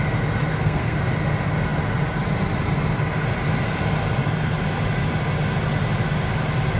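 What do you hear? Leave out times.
Automatic car wash heard from inside the car cabin: a steady low hum throughout, with water spraying against the windshield and body.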